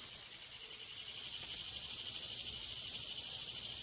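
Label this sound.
lighter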